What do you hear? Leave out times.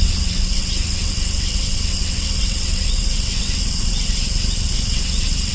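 Steady chorus of crickets and katydids over the low rumble of a slowly moving car.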